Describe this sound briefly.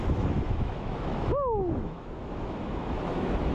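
Ocean surf breaking and washing up the beach, with wind buffeting the microphone.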